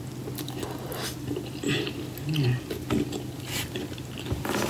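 A person chewing a mouthful of breaded fried tilapia, with faint wet mouth sounds and scattered clicks. One sharp click comes about three seconds in.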